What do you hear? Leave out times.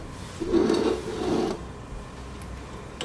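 Handling of an aluminium square-tube frame and metal corner blocks on a wooden workbench.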